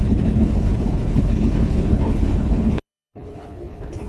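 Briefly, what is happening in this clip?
Passenger ferry's engine running with a steady low rumble and drone, heard from on board.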